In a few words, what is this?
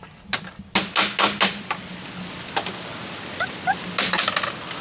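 knocking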